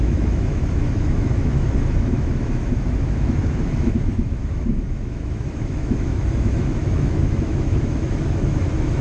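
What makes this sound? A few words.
glider airflow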